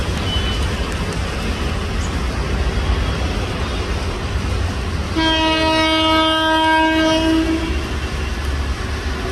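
Horn of an approaching WAP-4 electric locomotive: one long blast lasting about two and a half seconds, starting about halfway through, over a steady low rumble.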